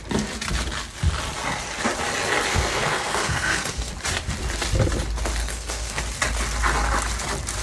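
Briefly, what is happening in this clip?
Scissors cutting around the edge of a sheet of clear plastic fused over foil crisp packets: irregular snips with the plastic crinkling.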